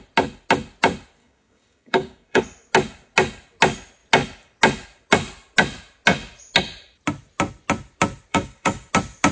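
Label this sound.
wood striking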